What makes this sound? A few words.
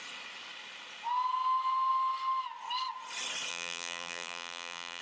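steam locomotive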